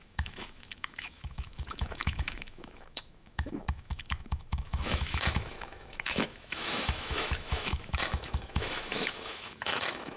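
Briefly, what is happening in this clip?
Close-up nasal sniffling, over and over: dense, wet and crackly for most of the run.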